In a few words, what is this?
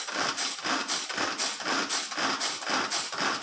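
food chopper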